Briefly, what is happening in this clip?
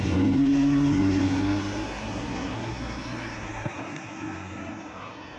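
A double-decker bus's engine pulling away from the stop.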